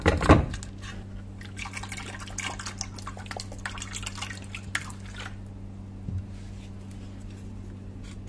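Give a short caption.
Stiff brush scrubbing a rusty hatchet head in a shallow dish of liquid, a fast run of wet, rasping back-and-forth strokes.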